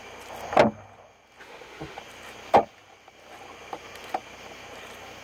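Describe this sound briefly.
Catfish being handled at a table.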